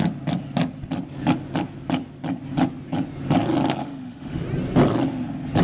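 Custom car's exhaust flamethrower firing: a rapid run of sharp pops from the long exhaust pipes, about three a second, over the engine running, then a short lull and two louder bangs near the end.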